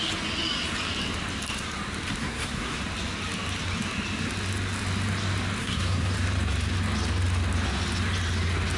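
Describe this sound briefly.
Oil sizzling under parottas on a flat iron griddle heated by a wood fire: a steady hiss with many small sharp crackles.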